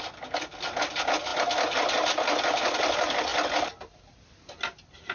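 Electric sewing machine stitching a quarter-inch seam through layers of quilter's cotton and flannel, a rapid, even run of needle strokes that stops a little before four seconds in. A few soft clicks follow near the end as the fabric is handled.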